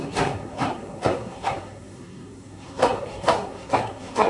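Short scraping strokes at a steady pace of about two a second, broken by a pause of about a second midway.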